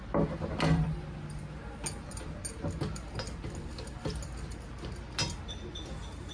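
Dishes and cutlery clinking and tapping as a meal is eaten: two sharp clinks about half a second in, the second the loudest and ringing briefly, then a scatter of lighter taps.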